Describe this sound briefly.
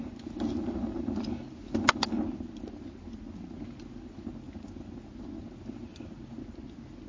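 Irregular sharp clicks, knocks and clinks of firewood and metal skewers being handled at a wood fire in a clay oven, with short stretches of low rumbling noise.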